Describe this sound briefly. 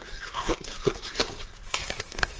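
Shaved blender ice with milk powder being bitten and chewed close to the microphone: dense, rapid crunching that goes on without pause.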